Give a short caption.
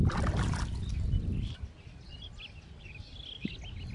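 Small birds chirping, a busy run of short high chirps, over a low outdoor rumble.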